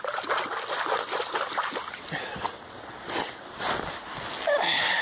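Salmon splashing and sloshing in shallow river water at the bank as it swims off. About four and a half seconds in comes a brief pitched cry, the loudest sound.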